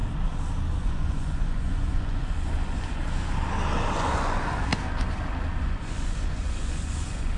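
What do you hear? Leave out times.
Road and engine noise of a 2022 Kia K8 with its 2.5-litre four-cylinder petrol engine, heard from inside while it drives in town: a steady low rumble with some passing swells.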